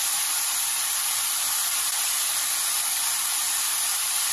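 Carrots frying in oil in a steel pan, a steady, even sizzling hiss.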